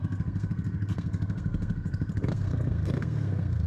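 Honda Wave 125 motorcycle engine idling through an aftermarket H2 stainless exhaust with a rapid, even pulse. About two and a half seconds in, a short throttle blip rises and drops back to idle.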